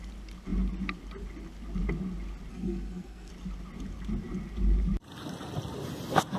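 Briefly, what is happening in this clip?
Wind rumbling on the microphone and water noise around a small fishing boat, with a few sharp knocks of gear against the boat.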